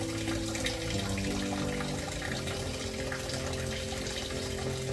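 Kitchen tap running in a thin, steady stream into a sink.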